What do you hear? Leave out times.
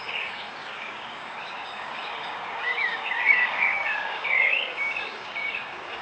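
Songbirds singing in woodland: many short, quick chirping phrases, one after another, over a steady background hiss.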